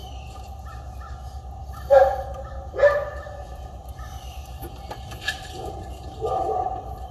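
A crow cawing three times outdoors: two short caws about a second apart, then a longer one near the end.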